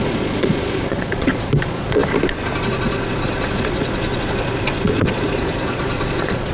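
Irregular crackles and snaps of dry twigs and pine litter, as from footsteps moving through brush, with two louder sharp cracks about one and a half and four and a half seconds in.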